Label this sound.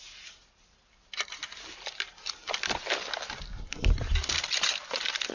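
rustling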